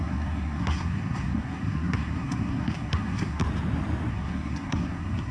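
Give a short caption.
A basketball bouncing on a hard outdoor court: about six sharp, short bounces at uneven spacing, over a steady low rumble.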